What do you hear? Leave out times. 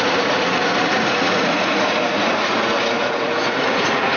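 Eurocopter EC135 air ambulance helicopter climbing away after takeoff: steady rotor and turbine noise whose tones slowly glide in pitch as it moves off.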